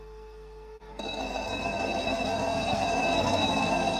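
About a second of near silence, then a watch-case lapping machine starts up and runs: a steady high whine over a hiss as the spinning holder carries the case.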